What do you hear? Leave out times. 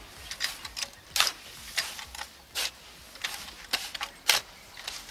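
Shovel scraping and scooping damp sand-and-cement mix and tipping it into a steel block mould: a string of irregular sharp scrapes and clicks, a few much louder than the rest.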